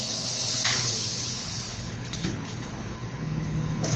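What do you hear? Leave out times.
Ice cream vending machine's suction pick-up arm.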